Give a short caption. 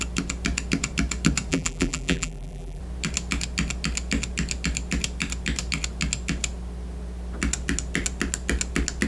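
Mechanical keyboard switches on a Gateron switch tester being pressed with moderately heavy taps, one switch at a time. The switches include the Gateron Clear.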